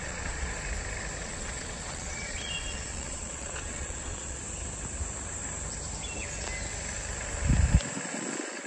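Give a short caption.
Outdoor swamp ambience: a steady high insect drone with a few short bird chirps, over a low rumble on the microphone.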